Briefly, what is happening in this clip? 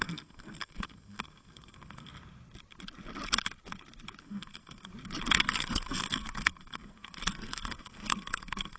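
Knocks and rattles picked up underwater by a camera mounted on a fishing line as it is jerked and spun about: a few scattered single knocks.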